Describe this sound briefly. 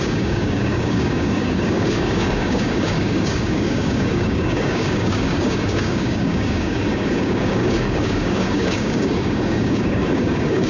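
Empty ethanol tank cars of a freight train rolling past close by: a steady, loud rumble of steel wheels with clickety-clack over the rail joints.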